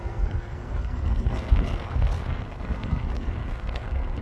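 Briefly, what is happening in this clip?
Electric passenger train passing at speed.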